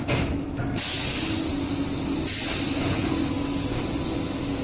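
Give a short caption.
Pneumatic vacuum suction loader for a plywood sanding machine cycling.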